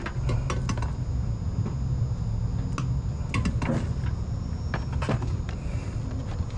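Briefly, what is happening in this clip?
Wire cutters snipping through small-gauge wires of a wiring harness one at a time.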